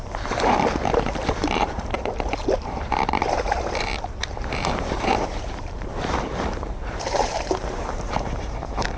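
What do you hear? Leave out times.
Rustling and handling noise: the fabric of a rain jacket and bankside grass rubbing close to a body-worn microphone, with scattered sharp clicks over a steady low wind rumble.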